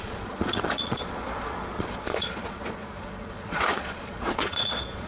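Metal tools clinking against the motorcycle's rear axle parts: several short, ringing clinks, then a heavy knock near the end as a boot kicks the rear tyre to push the wheel forward.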